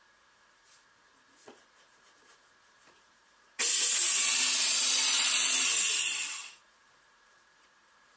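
Makita circular saw switched on with a sudden start, running for about three seconds as it is pushed along an aluminum guide track, then released, its pitch falling as the blade spins down.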